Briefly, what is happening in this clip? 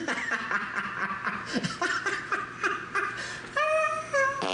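T.J. Wisemen Remote Controlled Fart Machine No. 2 playing recorded fart sounds through its speaker. There are about ten separate farts with short gaps between them; some are long and sputtering with a wavering pitch, others short.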